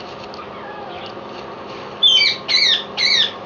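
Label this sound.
parakeet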